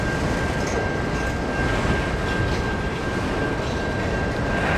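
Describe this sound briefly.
Canadian Pacific freight train rolling past at close range, its cars clattering over the rails. A steady high-pitched squeal runs throughout.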